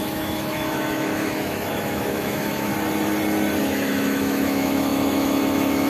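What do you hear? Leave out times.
Bosch Aquatak 125 electric pressure washer, a 1500-watt unit, running steadily: a constant motor-and-pump hum under the hiss of the water jet spraying onto a car's windscreen.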